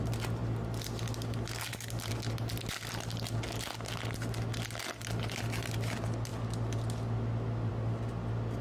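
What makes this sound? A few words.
foil wrapper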